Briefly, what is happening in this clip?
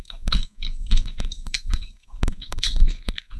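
A person chewing a crunchy snack with his mouth open.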